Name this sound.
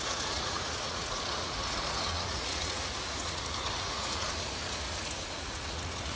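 model train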